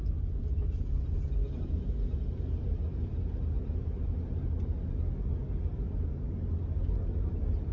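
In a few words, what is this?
van engine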